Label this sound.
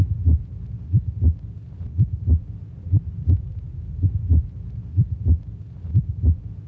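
heartbeat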